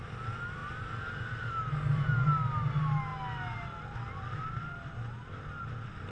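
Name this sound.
motorcycle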